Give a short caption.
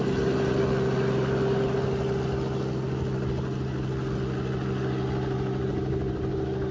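Small two-bladed light helicopter flying low: a steady rotor and engine drone.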